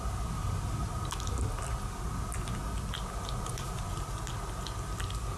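Persian kitten crunching dry kibble: faint, irregular crunches of chewing that begin about a second in.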